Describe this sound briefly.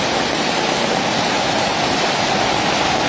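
Muddy floodwater from a landslide pouring across a hill road like a river: a steady, unbroken rush of water.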